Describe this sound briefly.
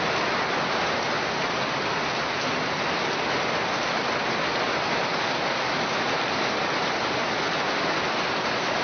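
Heavy typhoon rain falling steadily, with water streaming off a roof edge and splashing onto wet ground, a dense, even hiss throughout.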